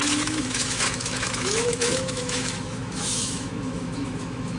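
Plastic pie-crust wrappers crinkling as they are handled: a fast run of crackles that dies away about two and a half seconds in.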